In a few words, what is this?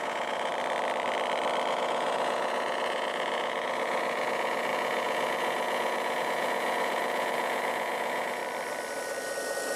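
truck engine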